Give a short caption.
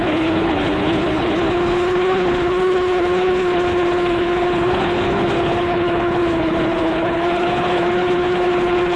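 Motor and propeller of a small radio-controlled aircraft, heard close from its onboard camera: a loud, steady whine with even overtones.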